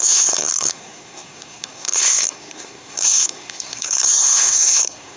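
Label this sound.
fishing reel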